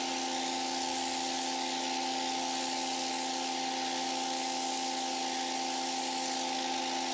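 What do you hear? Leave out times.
EGO Power+ HPW3200 cordless pressure washer running under load, its motor and pump giving a steady whine under the hiss of water jetting from the turbo nozzle onto concrete.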